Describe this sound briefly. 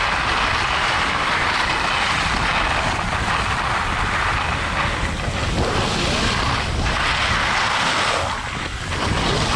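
Edges carving and scraping across packed piste snow through a run of turns: each turn a swell of hiss, with short breaks between, over wind rumble on the microphone.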